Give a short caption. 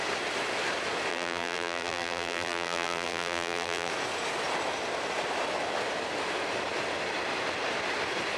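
Long freight train of steel open-top hopper cars rolling steadily past: the even running noise of steel wheels on the rails.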